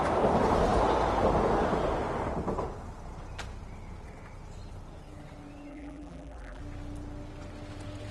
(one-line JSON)
{"title": "essen, train passing - essen, railroad crossing", "description": "train passing, cars start.\nrecorded june 21st, 2008.\nproject: \"hasenbrot - a private sound diary\"", "latitude": "51.44", "longitude": "7.12", "altitude": "86", "timezone": "GMT+1"}